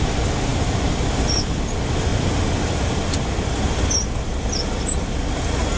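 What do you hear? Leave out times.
Cabin noise of a small single-engine plane landing.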